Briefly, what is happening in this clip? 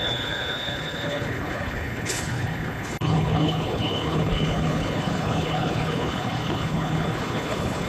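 Electric suburban train on the Joondalup line, its steel wheels squealing on the rails with high wavering tones, broken by several short hisses.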